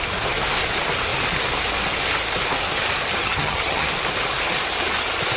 Sound effects > Objects / House appliances
fontana Trinità Monti
Recorded in Rome in front of the Barcaccia Fountain in Trinità dei Monti. Stereo with Zoom H4n.
water, Fountain, Rome